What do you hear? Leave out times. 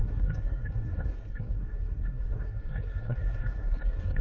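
Steady low rumble of a car cabin at crawling speed.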